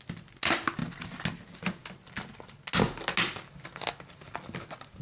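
Stiff clear plastic lure packaging crackling and snapping as it is pried open by hand, with two loud cracks, one under a second in and one about three seconds in.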